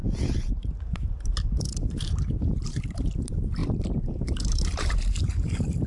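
River water splashing and sloshing close to the microphone in short, irregular bursts with sharp little clicks, over a steady low rumble.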